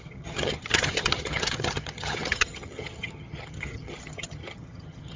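Hand rummaging in an open foil bag of potato chips: the bag crinkles and the chips rustle and crackle. The crackling is busiest from about a second in and thins out after about three seconds.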